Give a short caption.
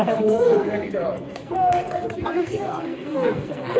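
Overlapping chatter of a group of people talking at once, with no single voice standing out.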